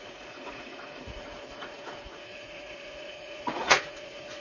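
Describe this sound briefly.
Irregular metallic clicks and clinks, a dozen or so, as tools and small parts of a Bosch common-rail diesel injector are handled and set down on a steel workbench during disassembly, over a faint steady hum.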